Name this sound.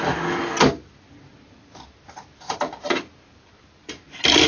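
CD tray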